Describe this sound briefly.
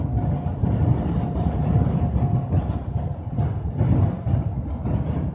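Vehicle travelling along a road: a steady low rumble of engine and road noise, with a faint whine that sinks slowly in pitch.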